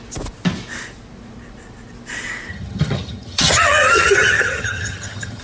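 A few soft knocks, then a sudden thump followed by a wavering high-pitched voice that fades over about a second and a half.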